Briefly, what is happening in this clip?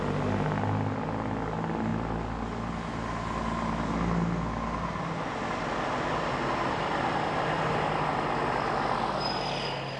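Scania NextGen S500 truck with an open, straight-through exhaust pulling away and accelerating past, its engine note rising and changing in steps as it moves through the gears, loud and close as the tractor and trailer pass.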